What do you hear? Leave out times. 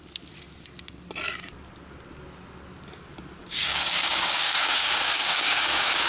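Cumin seeds and dried red chillies crackling in hot oil, with scattered sharp pops.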